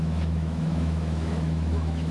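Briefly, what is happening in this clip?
A motorboat's engines run steadily underway: a low drone with a slow, regular throb. Rushing water from the wake and wind on the microphone run over it.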